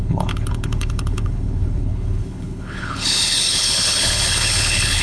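A 1999 Infiniti I30's V6 engine idling, heard from inside the cabin, with a quick run of about ten ratcheting clicks about half a second in. From about three seconds in, a loud, even hiss takes over.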